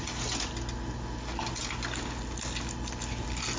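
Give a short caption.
A person chewing a burrito, with the foil wrapper rustling and crinkling now and then.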